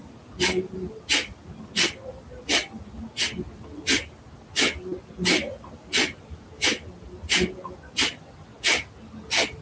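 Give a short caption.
Kapalabhati breathing.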